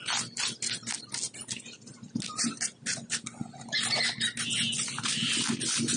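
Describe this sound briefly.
Metal spoon scraping and digging in coarse, shelly beach sand: a rapid run of short gritty scrapes and crunches.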